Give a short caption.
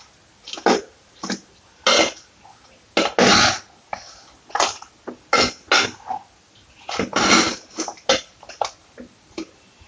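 Steel spoon stirring thick chicken green masala in an earthenware pot: a string of short, irregular wet squelches and scrapes against the clay.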